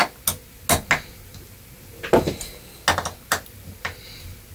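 A hand-turned hex driver working a screw in an RC car's chassis plate: a dozen or so sharp, uneven small clicks and ticks as the tool is turned and re-gripped.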